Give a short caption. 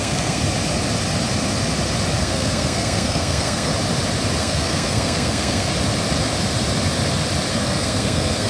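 Steady rushing roar of a waterfall: water pouring over a wide stone weir into a pool below.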